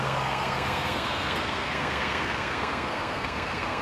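Steady, even background noise with no distinct sounds in it, and a faint low hum that fades out about a second in.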